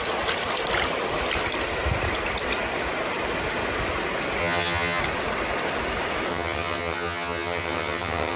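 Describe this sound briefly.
Creek water running steadily.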